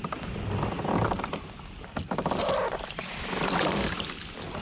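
Water splashing and sloshing at the side of a kayak, with knocks and rattles, surging about a second in and again near four seconds in.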